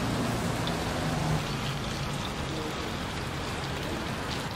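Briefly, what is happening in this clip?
Rain falling steadily, an even soft hiss of drops.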